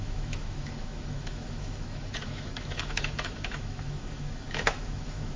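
Typing on a computer keyboard: a quick run of keystrokes about two and a half seconds in, then a single louder click near the end, over a low steady hum.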